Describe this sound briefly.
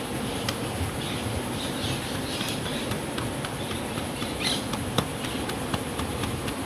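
Steady high-pitched drone of insects in the surrounding woods, with a few faint scattered taps as hands press tortilla dough flat on a plastic sheet over a wooden board.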